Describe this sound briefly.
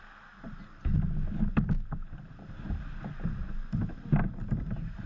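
Water sloshing and slapping against a sea kayak's hull, picked up by a camera on its front deck, with wind buffeting the microphone in an uneven low rumble and many short knocks.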